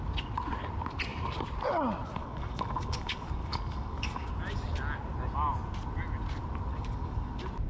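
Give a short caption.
Tennis balls struck by racquets during doubles points, heard as a run of sharp pops coming in clusters, with an occasional short shouted word. A faint steady high tone runs underneath most of the time.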